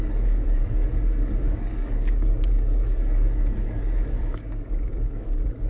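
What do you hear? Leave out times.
Steady low rumble of wind buffeting the microphone and bicycle tyres rolling on an asphalt trail while riding.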